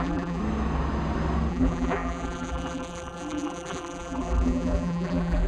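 A steady low mechanical rumble with a hum that rises in pitch and then falls again over several seconds, and a single metallic clank about two seconds in.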